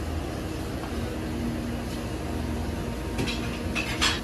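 Steady low hum of restaurant room tone, with a few short light clicks near the end.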